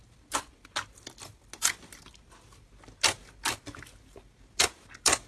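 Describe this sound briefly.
Hands squeezing and pressing slime, giving sticky pops and crackles.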